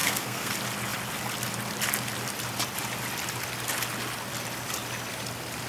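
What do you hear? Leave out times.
Wind and lapping water on open harbour water, with a steady low hum and a few faint clicks.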